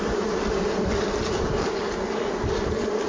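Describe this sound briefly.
A swarm of honey bees buzzing around a wild comb.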